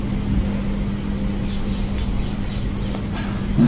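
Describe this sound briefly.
Background room noise: a steady low hum and a steady high whine, with a few faint short high chirps scattered through it.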